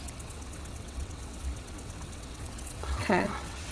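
Pot of water at a rolling boil on a gas stove: faint, steady bubbling over a low hum.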